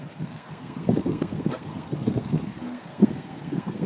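Irregular footsteps and thumps of a person and a leashed Doberman walking and trotting, with a few sharp clinks from the metal chain leash.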